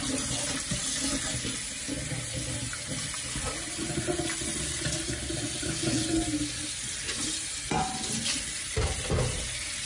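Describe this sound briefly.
Kitchen tap running steadily into a sink while raw chicken wings are washed under it.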